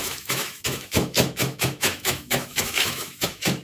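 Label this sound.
eggshell crushing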